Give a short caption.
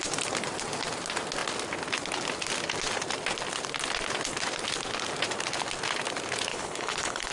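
Wood fire crackling in an open fireplace: irregular sharp pops and snaps over a soft steady hiss.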